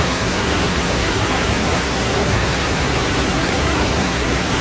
Sound effects > Natural elements and explosions
250607 Albi River north
Subject : Recording of the river/dam northen side of the river. Date YMD : 2025 06 07 (Saturday). Early morning. Time =05h30ish Location : Albi 81000 Tarn Occitanie France. Hardware : Tascam FR-AV2, Rode NT5 with WS8 windshield. Had a pouch with the recorder, cables up my sleeve and mic in hand. Weather : Grey sky. Little to no wind, comfy temperature. Processing : Trimmed in Audacity. Other edits like filter, denoise etc… In the sound’s metadata. Notes : An early morning sound exploration trip. I heard a traffic light button a few days earlier and wanted to record it at a calmer time.
2025, 81000, Albi, City, dam, Early, Early-morning, France, FR-AV2, hand-held, handheld, Mono, morning, NT5, Occitanie, Outdoor, river, Rode, Saturday, Single-mic-mono, Tarn, Tascam, urbain, water, Wind-cover, WS8